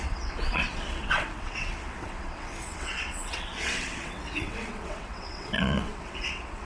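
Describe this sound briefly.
A farm animal calling with short low sounds.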